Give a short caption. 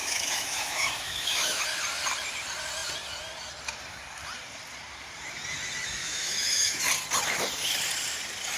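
Radio-controlled truggies racing on a dirt track, their motors whining high and rising and falling in pitch as they accelerate, brake and pass.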